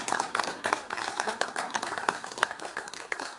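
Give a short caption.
A small audience applauding: many hands clapping in a quick, dense patter.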